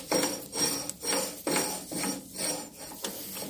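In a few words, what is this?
file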